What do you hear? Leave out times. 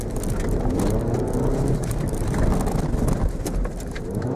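Mitsubishi Mirage's engine revving up and falling back again and again as the car is driven hard through a cone course, heard from inside the cabin.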